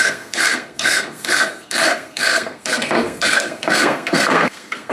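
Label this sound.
metal file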